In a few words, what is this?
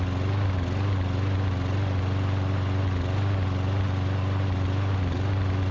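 lawn mower engine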